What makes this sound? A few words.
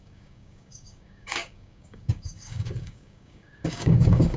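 camera handling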